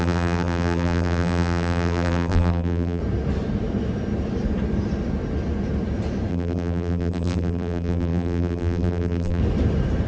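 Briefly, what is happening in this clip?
Cabin of a KAMAZ-6282 electric bus under way on a wet road: a steady rumble and hiss of tyres and road noise.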